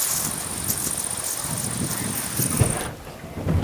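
Outdoor ambience with wind rumbling on the microphone and a faint steady high whine. It cuts off abruptly about three seconds in, giving way to a quieter indoor sound with a few soft knocks.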